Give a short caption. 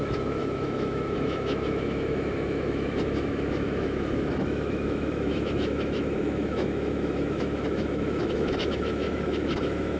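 Kymco Super 8 150 scooter's single-cylinder four-stroke engine running steadily under way.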